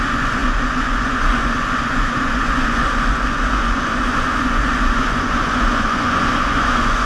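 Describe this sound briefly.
ATV (quad bike) engine running at speed on a gravel track, heard from the rider's seat with wind and rumble on the microphone.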